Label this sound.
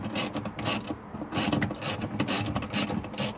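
ratchet wrench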